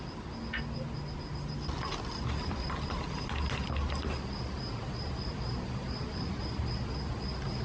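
Wooden stick stirring two-part epoxy resin in a small plastic cup: faint scraping with a few light clicks against the cup, mostly in the middle. A faint steady high-pitched tone, pulsing slightly, runs underneath.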